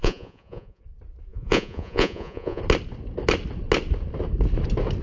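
Handgun shots in a string: one right at the start, then after a pause of about a second and a half, five more about half a second apart. A low, steady rustling noise builds near the end.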